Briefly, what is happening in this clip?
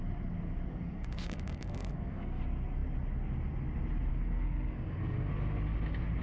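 Scania K124IB coach's rear-mounted six-cylinder diesel engine heard from inside the passenger cabin, running with a low rumble while its pitch rises and falls several times as the bus pulls away.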